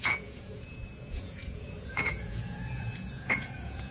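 Stone pestle knocking and grinding in a stone mortar (ulekan and cobek), mashing and stirring a stiff paste: four sharp stone-on-stone clinks at uneven intervals, with a low scraping between them.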